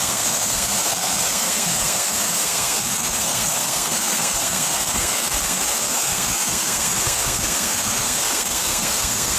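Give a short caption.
Shallow mountain creek rushing over rocks in small cascades: a steady, even rush of water.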